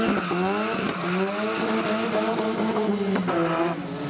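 Ford Sierra Cosworth rally car's turbocharged 2.0-litre four-cylinder engine revving hard through a tight corner. The pitch climbs again and again as it is driven up through the revs, then drops a little before the end.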